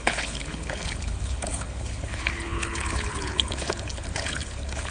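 A cow moos once, about halfway through, a single lowing call lasting about a second. Underneath, a hand squelches and clicks as it mixes chicken pieces in a wet, oily spice-and-egg marinade in a steel plate.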